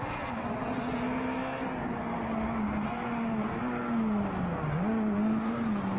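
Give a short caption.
Turbocharged four-cylinder rally cars, among them Peugeot 307 WRCs, passing flat out on a gravel stage in three separate passes, engines revving high and dropping through quick gear changes over the rush of tyres on loose gravel.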